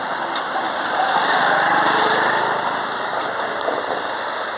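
A car passing on the road, growing louder to its loudest about halfway through and then fading away.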